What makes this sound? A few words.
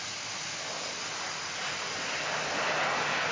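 airplane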